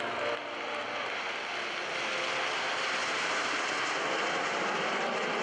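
Jet noise of a formation of nine Canadair CT-114 Tutors, each with a single turbojet, passing overhead: a steady rushing noise that grows louder about two seconds in.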